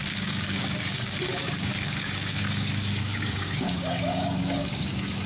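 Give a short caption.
Whole sea fish frying in hot soybean oil in a wide aluminium wok: steady sizzling with dense crackling pops.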